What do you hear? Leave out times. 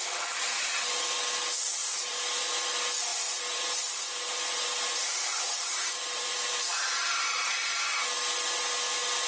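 Black Fox ONE 2x72 belt grinder running with a piece of scrap steel pushed against the belt: a loud, steady grinding rasp.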